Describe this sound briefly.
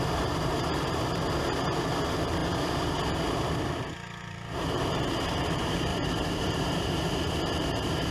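Hot air balloon propane burner firing in long, loud blasts into the envelope during a hot inflation, with the basket on its side.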